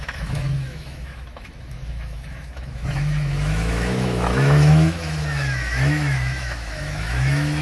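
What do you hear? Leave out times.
A Jeep Wrangler's engine revs in short, repeated surges that rise and fall as it crawls slowly over large rocks.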